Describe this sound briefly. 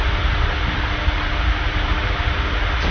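Steady background noise of a small room picked up by the microphone: a low rumble and hiss with a faint steady hum, and no distinct events.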